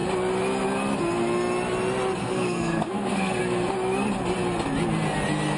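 Rally car engine heard from inside the cockpit, run hard at high revs, its pitch stepping several times as the driver changes gear or lifts off between corners.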